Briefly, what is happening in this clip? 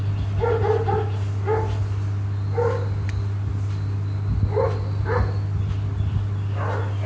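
A dog barking repeatedly in the background: about a dozen short barks, irregularly spaced and some in quick pairs, over a steady low hum.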